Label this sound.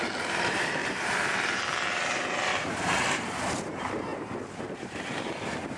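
truck engine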